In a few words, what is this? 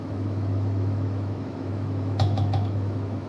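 induction hob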